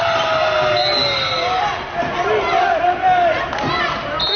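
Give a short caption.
Live basketball game sound in a gym: voices from the crowd and the bench, the ball bouncing on the hardwood, and sneakers squeaking in many short bursts as players cut and stop.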